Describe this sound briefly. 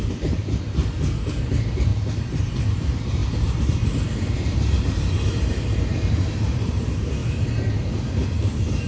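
Loaded double-stack container well cars of a CN freight train rolling past, a steady heavy rumble of steel wheels on rail.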